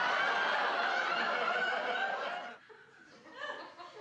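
Theatre audience laughing loudly, a dense sound of many voices that drops away suddenly a little under three seconds in.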